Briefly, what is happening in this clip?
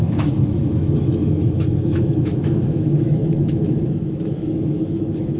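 Steady low cabin rumble inside an Airbus A330-200 as it moves on the ground, with a few faint clicks.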